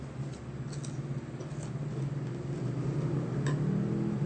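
Crunching bites into a raw white radish, sharp crunches near the start and a few more over the next seconds, with a spoon clinking on the plate near the end. A steady low hum runs underneath and grows louder in the second half.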